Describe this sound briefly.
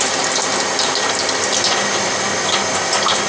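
Tap water running in a thin, steady stream, with scattered small splashes and drips.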